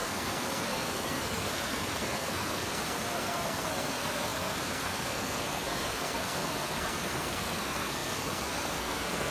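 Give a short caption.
Loud, steady rush of floodwater.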